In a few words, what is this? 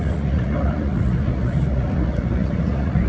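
background rumble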